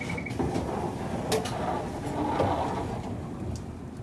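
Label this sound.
tram door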